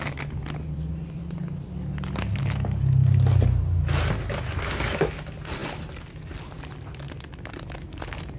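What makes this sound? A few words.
paper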